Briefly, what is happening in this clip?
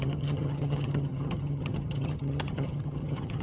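Heavy rain, with many sharp ticks of drops or hailstones striking close by, falling in a hail storm. A steady low hum from a running vehicle sits under it.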